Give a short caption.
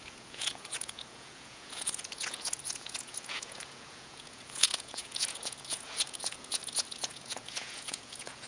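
A skunk chewing and biting food close by: runs of sharp little clicks and crunches, coming in irregular clusters with short pauses between.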